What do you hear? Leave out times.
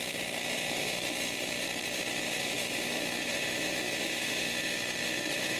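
AC TIG welding arc on 16-gauge aluminum tube, buzzing steadily.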